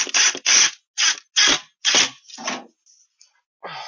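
Quick, rasping back-and-forth strokes, about three a second, that stop about three seconds in; one longer scrape follows near the end.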